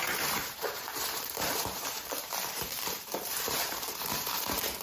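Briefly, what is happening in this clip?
Plastic bags and bubble wrap crinkling and rustling as ceramic plates and bowls are unwrapped, with a few sharp clinks and knocks of the dishes being handled.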